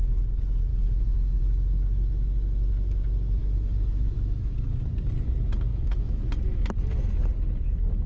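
Steady, loud low rumble of a vehicle driving, heard from inside the cabin, with a few sharp clicks and knocks about five and a half to six and a half seconds in.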